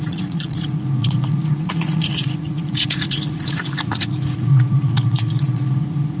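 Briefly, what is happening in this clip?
Thin metallic foil paper crinkling and rustling in short bursts as sheets are peeled from their backing and pressed down by hand, over a faint steady hum.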